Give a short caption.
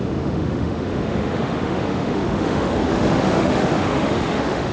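Sea surf breaking and washing up a beach, about five waves swelling and ebbing.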